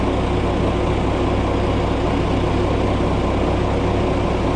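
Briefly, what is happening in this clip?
Heavy diesel engines of coal-hauling trucks and machinery idling steadily, with a low, even hum.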